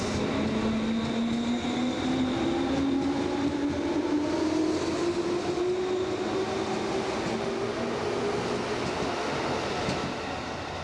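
JR 205-series electric commuter train pulling away, its traction motors whining in a steadily rising pitch as it picks up speed, over the rumble of its wheels on the rails. The sound eases off about nine and a half seconds in as the train draws away.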